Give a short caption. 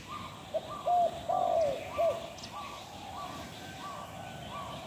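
Spotted dove cooing.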